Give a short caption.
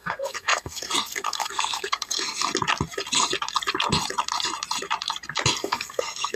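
A Japanese Spitz–Shih Tzu mother dog licking and chewing at her newborn puppy and its birth sac: irregular wet smacking and licking sounds.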